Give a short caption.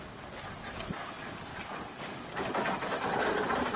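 Narrow-gauge steam locomotive of a Javanese sugar mill moving slowly past close by: steam hissing.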